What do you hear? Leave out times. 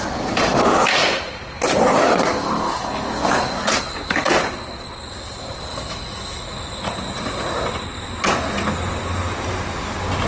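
Skateboards on concrete: urethane wheels rolling, with a string of sharp wooden clacks and knocks from boards popping, slapping down and landing tricks.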